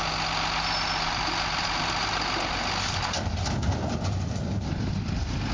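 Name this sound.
garbage truck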